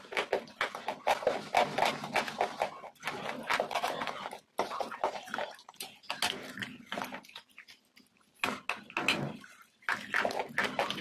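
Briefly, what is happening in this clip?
Close-miked chewing: rapid wet, crackling mouth sounds and lip smacks.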